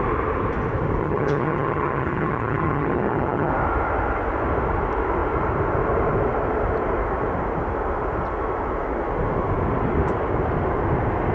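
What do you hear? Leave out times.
Airbus A380's four jet engines heard from the ground, loud and steady.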